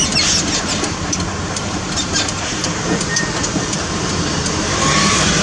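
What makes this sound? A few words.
diesel engine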